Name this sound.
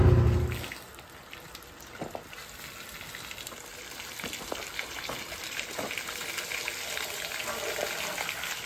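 vehicle engine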